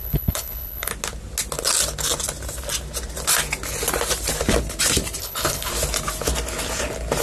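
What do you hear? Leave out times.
Cardboard box being handled: scattered taps, scratches and scrapes of fingers on a card sleeve.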